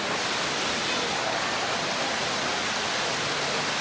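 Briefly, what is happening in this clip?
A grid of dancing-fountain water jets spraying up and splashing back down, a steady rushing of water.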